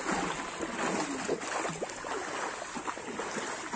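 Water sloshing and splashing around legs wading step by step through knee-deep floodwater.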